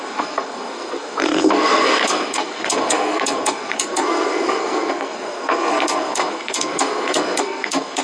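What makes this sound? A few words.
brake lever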